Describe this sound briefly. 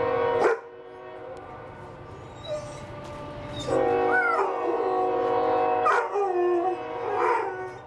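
A train horn sounds in several long blasts, with a low rumble underneath. A dog howls along over it, its wavering howls sliding up and down against the horn's steady chord.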